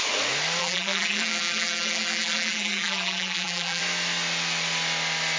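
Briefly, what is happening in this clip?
Toyota Corolla's 1.6-litre VVT-i four-cylinder engine revved by hand at the throttle linkage. After a click.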